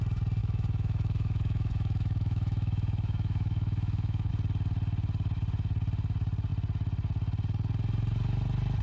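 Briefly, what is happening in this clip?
Honda CB350 RS's 348 cc air-cooled single-cylinder engine running steadily at the exhaust, with throttle slightly raised; loud, about 90 to 97 dB on a meter at the silencer tip.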